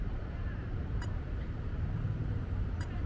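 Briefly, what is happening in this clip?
City street traffic: cars passing through an intersection, a steady rumble of engines and tyres that swells and fades as vehicles go by.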